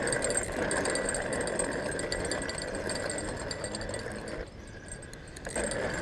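Spinning reel being cranked with a hooked channel catfish on the line, its gears giving a steady whirring rattle. The winding stops for about a second around five seconds in, then starts again.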